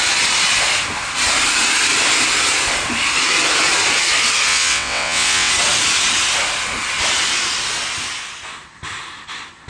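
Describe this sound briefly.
JS-class steam locomotive hissing steam.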